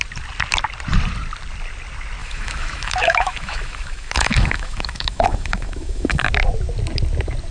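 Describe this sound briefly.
Underwater sound through a camera housing: water gurgling and sloshing with frequent irregular clicks and knocks over a low rumble.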